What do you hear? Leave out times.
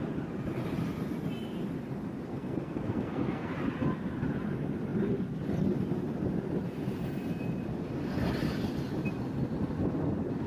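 Steady ride noise on a busy road: the running engine of a small vehicle, wind on the microphone and passing traffic.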